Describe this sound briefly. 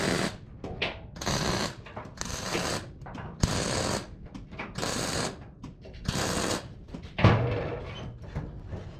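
MIG welding gun laying a series of short tack welds on the steel bottom plate of a skid steer sweeper bucket.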